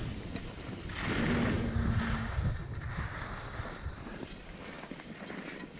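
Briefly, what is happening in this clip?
Wind rushing over an action camera's microphone as the skier slides downhill, with the hiss of skis on snow.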